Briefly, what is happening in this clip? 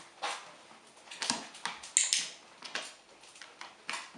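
A dog's paws and nails tapping and scuffing on a plastic step stool and rug, mixed with sharp clicks of a training clicker.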